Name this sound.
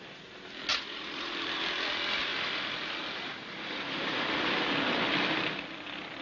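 vehicle engine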